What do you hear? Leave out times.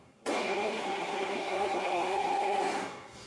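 A power tool with a steady whine runs in two bursts.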